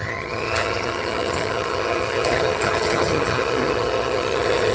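Electric hand mixer switching on: its motor whine rises over the first second, then runs steadily as the beaters churn eggs and sugar in a glass bowl.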